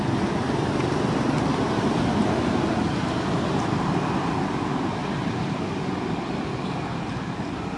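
Steady rumble of passing road traffic, fading slowly toward the end.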